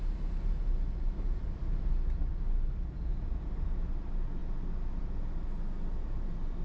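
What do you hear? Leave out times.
Steady low rumble of a car driving: engine and road noise.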